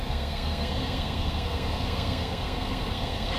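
Light aircraft's propeller engine idling, heard from inside the cockpit as a steady low rumble.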